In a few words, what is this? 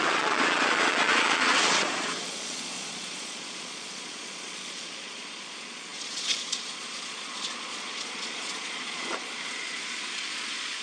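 car horn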